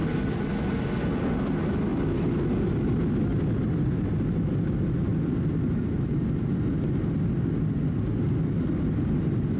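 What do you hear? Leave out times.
Cabin noise of a Boeing 737-800 moving slowly on the runway: a steady low rumble from its CFM56-7B engines at low thrust, with no spool-up.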